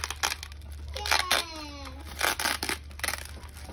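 Plastic packing wrap and bubble wrap crinkling and tape being pulled off, in a string of short rustling, tearing bursts.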